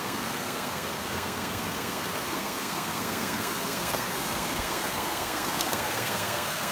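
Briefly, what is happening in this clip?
Fast mountain stream rushing over rocks.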